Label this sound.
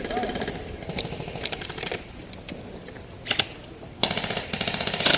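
airsoft gun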